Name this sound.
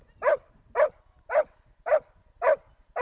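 dog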